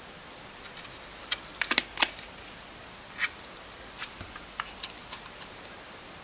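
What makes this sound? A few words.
plastic wrap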